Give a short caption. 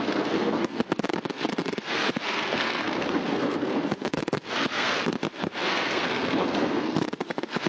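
Fireworks display: aerial shells bursting one after another, many reports close together with no real break.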